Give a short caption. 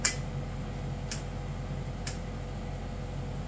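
Scissors snipping flower stems.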